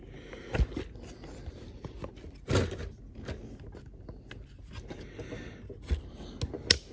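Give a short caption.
Handling noise: cloth rustling against the microphone, with irregular light knocks and clicks, a few sharper ones scattered through.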